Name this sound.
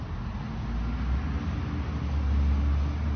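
traffic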